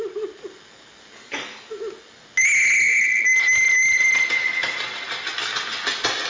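A shrill whistle tone starts suddenly a little under two and a half seconds in, holds steady and slowly fades, with a crackling hiss under it. Before it come two short, low wavering sounds.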